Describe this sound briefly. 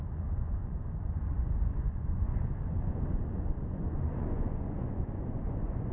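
Wind rushing over a paraglider pilot's camera microphone in flight: a loud, steady, low rumbling rush with no breaks.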